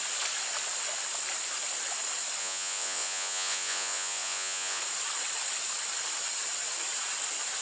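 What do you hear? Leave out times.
Stream water running steadily, with a steady high-pitched insect buzz over it and a couple of faint ticks.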